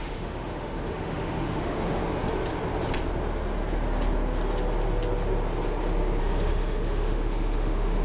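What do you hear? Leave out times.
Scania N230UD double-decker bus on the move, heard from the upper deck: its five-cylinder diesel engine runs with a deep rumble that swells and eases off several times as the bus drives.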